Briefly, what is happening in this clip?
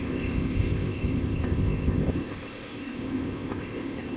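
Tank cars of a freight train rolling past: a steady low rumble of steel wheels on the rails that swells and dips as the cars go by, with a faint thin steady tone above it.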